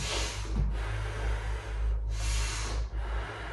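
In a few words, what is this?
breathing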